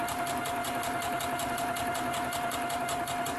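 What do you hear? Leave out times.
Electric sewing machine running steadily at speed, stitching a long straight seam through tulle netting: a continuous motor hum with a fast, even needle beat.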